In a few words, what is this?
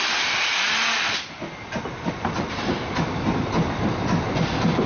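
steam locomotive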